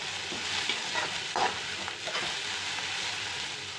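Chopped onions sizzling in oil in a steel kadhai while being stirred, with a couple of short scrapes of the spoon against the pan about a second and one and a half seconds in.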